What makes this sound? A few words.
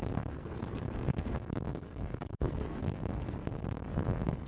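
wind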